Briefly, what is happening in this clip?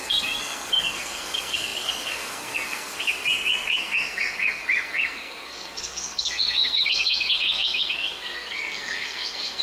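A steady, even hiss.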